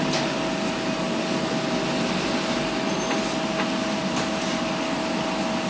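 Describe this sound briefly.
Steady electrical hum of a Bogdan trolleybus's onboard equipment, heard from inside the cabin.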